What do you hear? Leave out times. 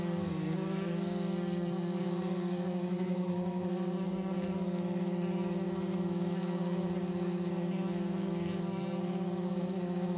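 Quadcopter's electric motors and propellers whining steadily in flight, heard close from the camera on board.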